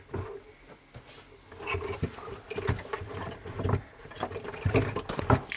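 Irregular clicks, taps and rustles of hand tools and stiff electrical cable being handled at an open consumer unit, sparse at first and busier from about two seconds in.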